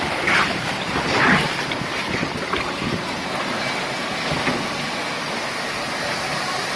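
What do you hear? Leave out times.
Rushing water of a log flume ride as a log boat floats along the fiberglass water trough, a steady wash of water noise with a few brief louder moments.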